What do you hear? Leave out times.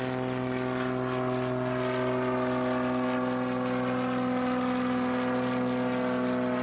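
Propeller airplane flying overhead.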